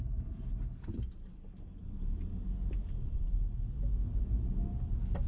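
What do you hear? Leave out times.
Car driving at town speed, heard inside the cabin: steady low rumble of engine and tyres on the road.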